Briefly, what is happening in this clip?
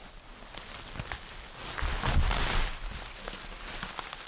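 Plastic bubble wrap crinkling and rustling continuously as it is handled and unwound in layers, with louder bursts of crackling and tearing now and then.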